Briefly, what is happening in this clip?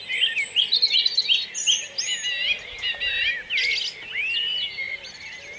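A dense chorus of small garden songbirds: many overlapping songs, trills and quick chirps without a break.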